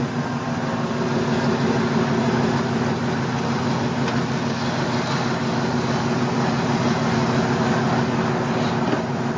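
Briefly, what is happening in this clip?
Heavy engine running steadily, an even low drone that does not rise or fall.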